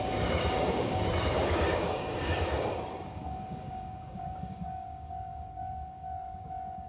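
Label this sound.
level crossing bell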